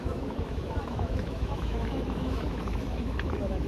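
Street ambience while walking: wind noise on the microphone, with voices of passers-by chattering faintly.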